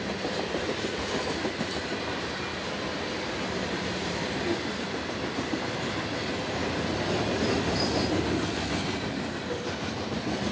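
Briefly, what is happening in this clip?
Cars of a mixed freight train (tank cars, covered hoppers and boxcars) rolling past close by at speed: a continuous, loud noise of steel wheels running on the rails that swells and eases slightly as the cars go by.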